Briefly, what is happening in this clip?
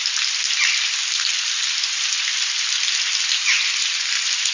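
Steady rain falling on a small garden pond and its stone surround: an even, high hiss of drops, sprinkled with sharper individual splashes.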